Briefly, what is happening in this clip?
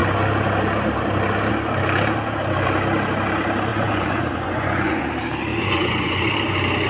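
Tractor's diesel engine running under load as it works a flooded paddy field on cage wheels.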